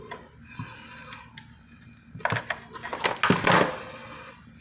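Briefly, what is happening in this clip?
Hands working with a hot glue gun and wooden Jenga blocks on a cutting mat.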